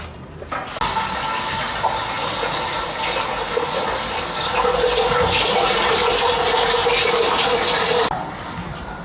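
Water pouring from a stainless steel kettle into a large metal cooking pot, a steady filling stream that starts about half a second in and stops shortly before the end.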